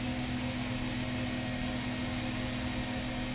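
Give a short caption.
Steady machine hum with a faint high-pitched whine.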